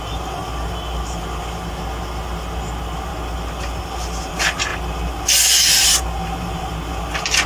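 Case Cheetah pocketknife blade slicing through a hand-held sheet of paper in one stroke: a single short, loud hiss about five and a half seconds in, with faint paper rustles before and after it.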